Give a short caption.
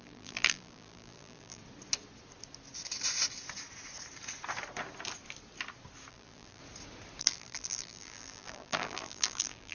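Glossy comic-book pages turned by hand: paper rustling and crinkling with light taps, in about five separate bursts.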